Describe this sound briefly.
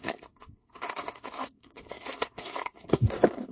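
Plastic snack wrappers and clear plastic bags rustling as they are handled and packed, in long runs with quieter gaps.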